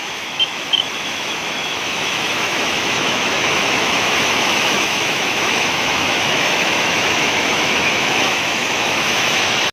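Muddy floodwater rushing in a torrent down a normally dry riverbed swollen by heavy rain: a steady, dense rushing noise that cuts off suddenly near the end.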